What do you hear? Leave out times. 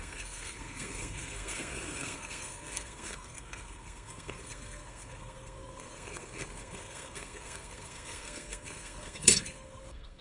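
Thin white wrapper around a set of airline cutlery crinkling and rustling as it is handled.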